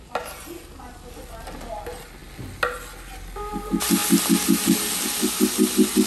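Diced beef is scraped off a wooden cutting board into a pot, with a couple of light knocks. About four seconds in, a steady sizzle of the meat frying starts as it is stirred, alongside a low, evenly pulsing beat.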